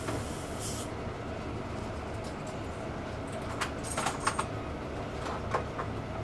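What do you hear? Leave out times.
City bus standing at a stop with its front door open, the engine idling steadily, with scattered clicks and knocks.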